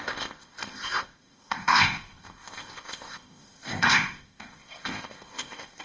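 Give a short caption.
Sticks of chalk being pulled from a cardboard box and set down on a ceramic plate: cardboard rustling.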